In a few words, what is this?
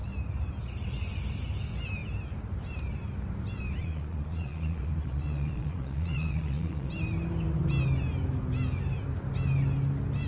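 bird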